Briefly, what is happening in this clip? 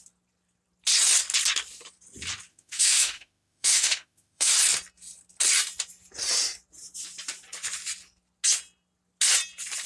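A freshly sharpened old high-carbon steel machete slicing through a hand-held sheet of newspaper, a dozen or so quick cuts, each a short hiss of parting paper: a sharpness test of the new edge.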